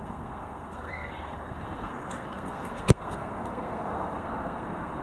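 A soccer ball struck hard once, a single sharp thud about two and a half seconds in, over steady outdoor background noise.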